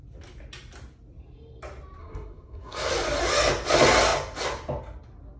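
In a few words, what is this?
cordless drill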